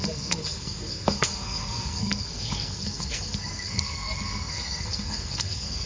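Steady, high-pitched insect chorus with a fine pulsing buzz, with a few sharp clicks and snaps scattered through it.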